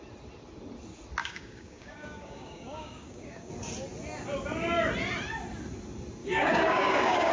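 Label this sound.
baseball bat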